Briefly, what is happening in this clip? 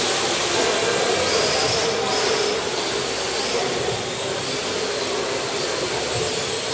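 Parrot AR.Drone 2.0 quadcopter's four electric motors and propellers whirring steadily in flight, the pitch wavering slightly as it manoeuvres.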